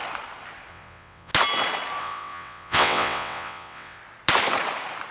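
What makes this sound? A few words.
revolver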